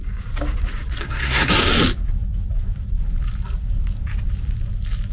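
A brief ripping sound about a second in, lasting under a second, over a steady low hum.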